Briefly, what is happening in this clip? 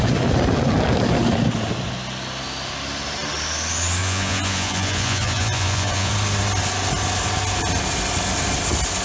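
Turbocharged diesel engine of a Thai longtail racing boat running.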